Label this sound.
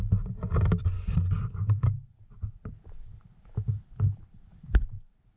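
footsteps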